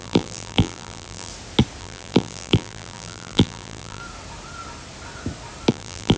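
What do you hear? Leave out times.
Stylus tip tapping on a tablet's glass screen as lines are drawn: about ten short, sharp clicks at irregular intervals over near silence.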